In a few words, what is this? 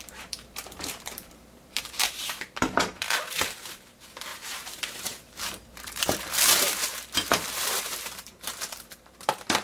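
plastic bag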